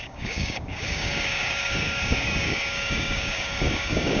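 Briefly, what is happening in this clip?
Wind buffeting the microphone in a dense, loud rumble.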